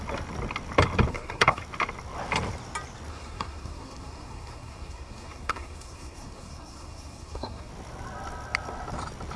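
Scattered knocks and clicks of fish and gear being handled on a bass boat deck, most of them in the first few seconds, over a steady low rumble.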